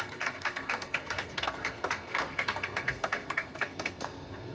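Light audience applause: a small number of people clapping, several claps a second, dying away about four seconds in.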